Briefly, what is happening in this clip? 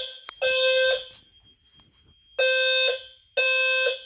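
Fire alarm horn-strobes sounding the temporal-three evacuation signal.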